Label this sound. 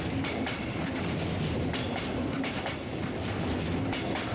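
freight train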